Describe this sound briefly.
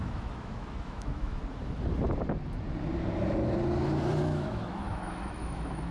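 City street traffic: car engines running and cars passing.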